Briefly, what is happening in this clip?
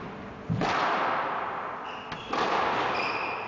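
Squash rally.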